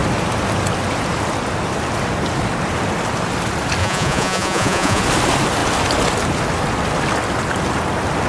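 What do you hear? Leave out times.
Sea surf.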